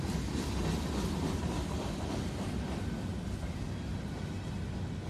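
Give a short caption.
Freight cars of a long mixed freight train rolling past at steady speed.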